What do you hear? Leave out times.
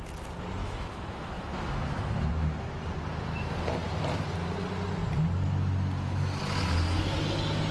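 Street traffic.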